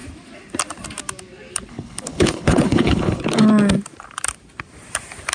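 Plastic Rubik's cube being turned by hand: a run of irregular sharp clicks as its layers are twisted, the loudest two close together about two seconds in.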